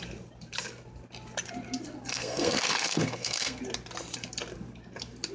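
A candy wrapper crinkling in the hands, loudest for about a second around the middle, with softer rustles before and after.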